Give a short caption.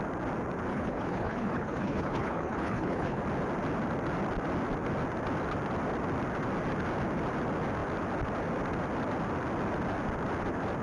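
Wind rushing over the microphone of a camera worn by a rider on a horse moving at speed: a steady, loud noise.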